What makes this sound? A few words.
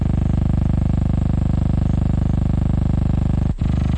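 hum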